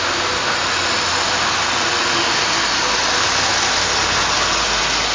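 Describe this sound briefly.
00 gauge model trains running on the layout's track: a steady, even running noise with no distinct clicks or rail joints standing out.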